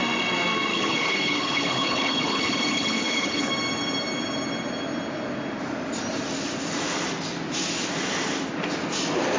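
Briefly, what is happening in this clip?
Siemens Inspiro metro train braking to a stop.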